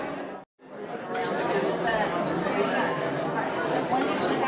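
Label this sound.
crowd chatter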